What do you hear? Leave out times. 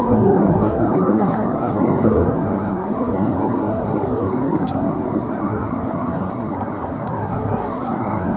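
Airbus A380 climbing out after takeoff, its four turbofan engines at climb thrust.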